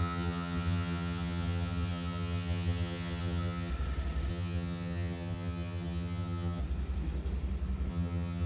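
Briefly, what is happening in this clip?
Engine of a 1959 Chevrolet Apache pickup on a K5 Blazer chassis idling steadily, with a thin steady high whine over the low rumble.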